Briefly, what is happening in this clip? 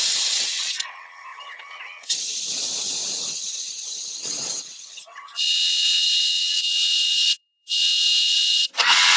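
Metal lathe cutting a chuck back plate: the tool hisses against the spinning workpiece during facing and boring passes. The sound comes in a series of short clips that start and stop abruptly, some with a steady whine from the running lathe underneath.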